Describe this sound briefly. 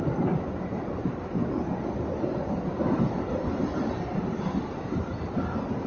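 R62A subway car running along the track, heard from inside the car: a steady rumble of steel wheels on rail.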